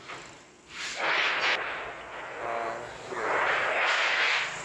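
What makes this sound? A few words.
wind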